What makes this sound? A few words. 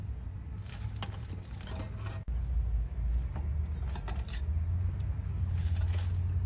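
metal tray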